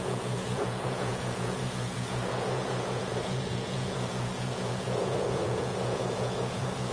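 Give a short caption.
Lazair twin-engine ultralight in cruise, its engines and propellers droning steadily as heard from the open cockpit.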